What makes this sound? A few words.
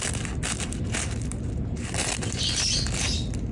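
seaweed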